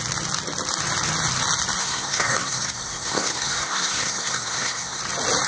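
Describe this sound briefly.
Fish frying in oil on an iron tawa over a wood fire: a steady sizzling hiss.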